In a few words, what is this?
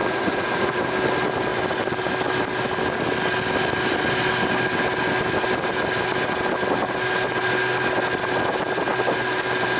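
boat motor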